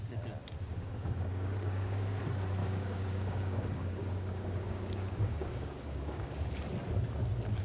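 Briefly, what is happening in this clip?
Boat's engine running as a steady low hum under wind noise on the microphone.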